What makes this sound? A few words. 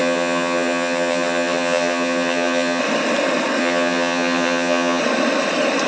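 water tap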